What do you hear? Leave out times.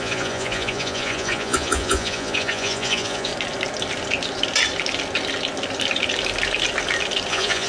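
Battered chicken lollipops deep-frying in hot oil on a medium flame: a steady sizzle full of small crackles, with a few sharp pops.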